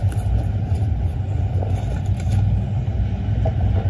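An engine idling steadily: a low, even drone.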